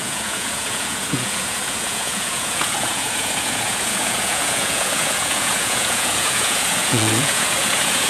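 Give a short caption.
Water rushing along a shallow concrete stream channel and spilling over a small weir, a steady splashing hiss that grows gradually louder.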